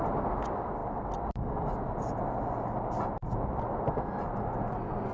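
Steady road and wind noise inside a car cabin while cruising at highway speed, cutting out for an instant twice.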